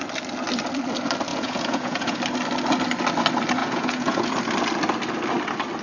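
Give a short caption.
Small motor of a child's ride-on quad buzzing as it drives up and passes close by, its tyres crunching on gravel.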